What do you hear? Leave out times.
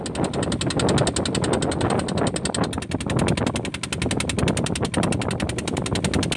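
Engine of a small wooden fishing boat running steadily under way, a fast, even pulsing beat.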